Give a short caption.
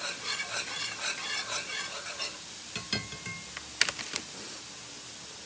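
A metal spatula scraping and stirring squash and onions frying in a cast-iron skillet, in quick rhythmic strokes over a steady sizzle.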